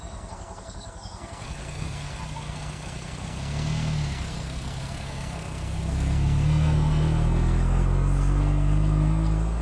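A vehicle engine idling, then running louder with a slowly rising pitch over several seconds; it cuts off suddenly near the end.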